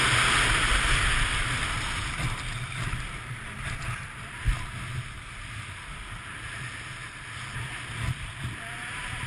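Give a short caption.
Skis sliding over packed snow, with wind rushing over the microphone of a camera worn by the skier.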